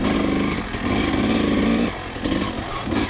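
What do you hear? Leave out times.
Vintage dirt bike's engine revving hard under race load.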